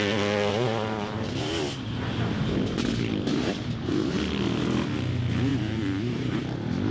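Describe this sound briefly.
Sidecarcross racing outfits' motorcycle engines revving on a dirt track, pitch rising and falling as they accelerate, shift and pass.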